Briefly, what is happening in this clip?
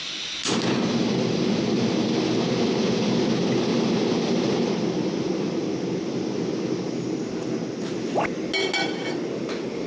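Portable camping gas stove: gas hisses faintly.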